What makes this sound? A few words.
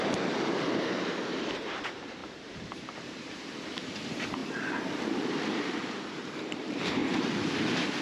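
surf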